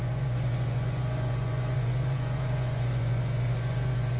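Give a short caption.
Steady low machine hum, even in level, with fainter steady tones above it.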